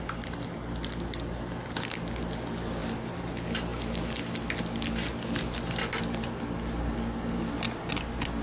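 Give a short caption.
Scattered light clicks and taps over a steady low hum.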